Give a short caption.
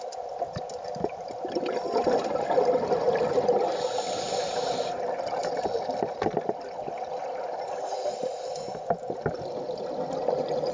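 Scuba diver breathing through a regulator underwater. Each inhale is a short hiss, each exhale a longer stretch of bubbling.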